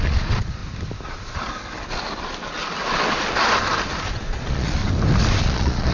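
Wind rushing over the microphone of a skier's camera while skiing fast, with skis swooshing through the snow. The wind drops about half a second in, and there is a brief swoosh near the middle; it builds again toward the end.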